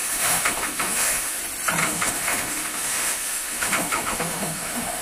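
Wooden spatula scraping and tapping against a frying pan as a thin batter pancake cooks. A few faint scrapes and taps come in short clusters.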